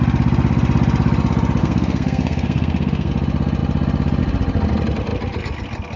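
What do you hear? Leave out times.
Shtenli 1900 walk-behind tractor's 450 cc single-cylinder petrol engine idling steadily.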